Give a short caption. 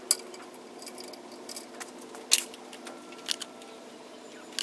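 Small metal parts of a brake-line flaring tool clinking and clicking as they are handled and fitted together: the clamp bar, yoke and adapters.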